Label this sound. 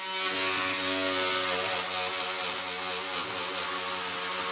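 oscillating multi-tool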